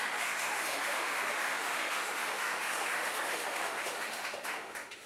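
Audience applauding, starting all at once and dying away over the last couple of seconds.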